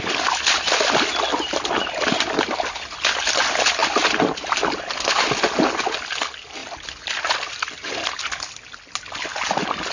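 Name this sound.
dog drinking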